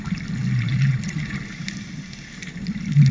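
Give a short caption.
Scuba regulator breathing heard underwater.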